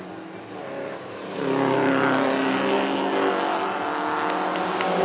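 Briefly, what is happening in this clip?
Subaru Legacy race cars with flat-four engines being driven hard on a gravel track.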